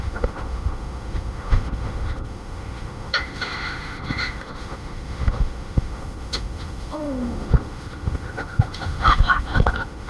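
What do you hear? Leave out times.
Scattered knocks and rattles as a nurse shark is hauled up in a metal-hooped drop net and set down on a concrete pier.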